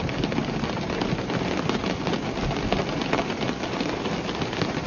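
Steady rain falling, many small drops ticking over an even low hiss.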